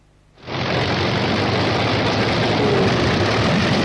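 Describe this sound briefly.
Jet noise from a Martin B-57 Canberra bomber.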